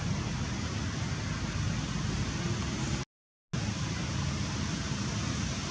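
Steady rushing outdoor background noise with a strong low rumble, cutting out to silence for about half a second near the middle.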